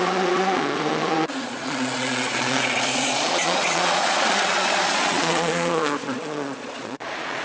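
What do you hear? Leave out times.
Rally cars passing one after another at speed on a gravel stage.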